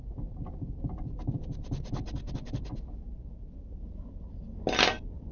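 Metal cookie cutter pressed and worked through soft cookie dough on a baking tray: a quick run of small scratchy ticks, then one short louder scrape about four and a half seconds in.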